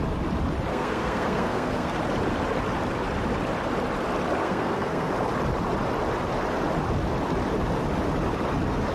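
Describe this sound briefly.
Floodwater rushing down a flooded street in a steady torrent, with wind noise on the microphone.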